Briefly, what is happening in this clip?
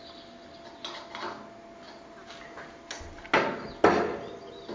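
DeWalt cordless drill driving a 19 mm hole cutter into the metal wall of a smoker barrel.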